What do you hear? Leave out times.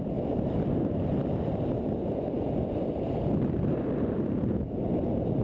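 Loud, steady wind rush hitting an action camera's microphone during a fast ski descent, mixed with skis running over packed snow.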